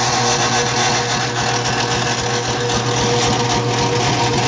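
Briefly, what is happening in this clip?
Say-Mak power hammer running steadily: its electric motor drives the flywheel through a cogged timing belt, giving a constant low hum with a few steady tones above it.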